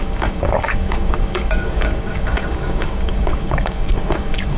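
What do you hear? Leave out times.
A plastic spoon stirring and scooping thick plain yogurt with strawberries in a glass bowl: wet squelching with many small clicks of the spoon against the glass.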